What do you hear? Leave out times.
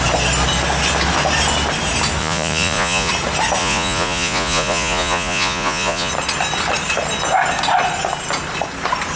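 Horses' hooves clip-clopping on a hard street, an uneven run of sharp knocks.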